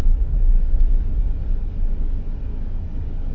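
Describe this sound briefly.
Car interior road noise while driving.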